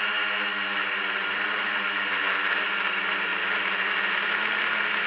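Multirotor drone's electric motors and propellers whirring steadily in flight, heard close up from the drone's own camera: a constant hum under a high hiss.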